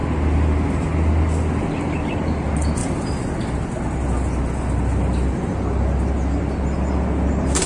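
Wind buffeting the microphone: a steady rumbling rush that holds through without breaks.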